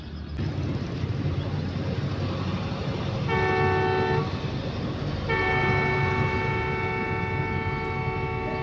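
Pakistan Railways ZCU-30 diesel-electric locomotive sounding its multi-tone horn for departure: one short blast about three and a half seconds in, then a long held blast from about five and a half seconds in. The locomotive's low engine rumble runs underneath.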